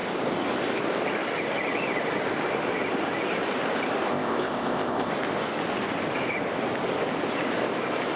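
Sea surf breaking and washing over shoreline rocks, a steady rush of white water. A faint thin high whine sounds briefly about one and a half seconds in.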